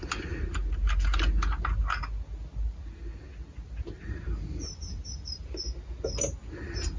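Light clicks and taps of small chainsaw parts being handled on a bench. Partway through, a small bird chirps a quick run of about seven short high notes, and one sharp click comes near the end.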